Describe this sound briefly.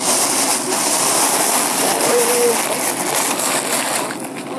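A person eating a sandwich close to the microphone.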